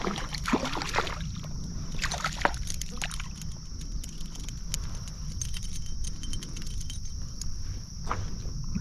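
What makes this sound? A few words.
fish splashing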